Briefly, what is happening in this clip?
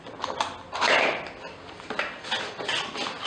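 Cardboard packaging being handled: the paperboard sleeve of a beard-trimmer box sliding and scraping off the inner box, with light taps and rubs against the table.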